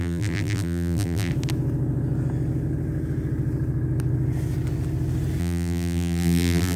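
BMW 218d's 2.0-litre four-cylinder diesel engine idling steadily, heard from inside the cabin, with a few light clicks about half a second in.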